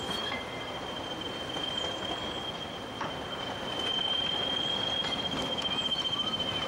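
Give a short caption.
Slow train of goods vans and a diesel locomotive rolling over the crossing, its wheels squealing in one long, slightly wavering high whine over a steady rumble.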